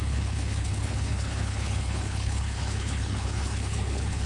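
Cessna 172's piston engine and propeller running steadily, a loud, deep drone heard from inside the cabin.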